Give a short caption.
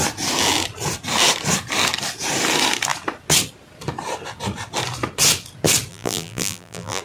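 Rubber eraser rubbing back and forth on paper, erasing pencil lines.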